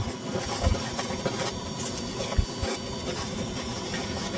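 Wooden spoon stirring dry bread mix and yeast round a saucepan: faint, soft scraping and patter, with wind buffeting the microphone in low thumps.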